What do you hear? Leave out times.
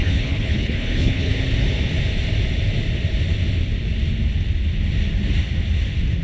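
Ski-Doo Renegade 800 snowmobile's two-stroke twin engine running under throttle along a trail.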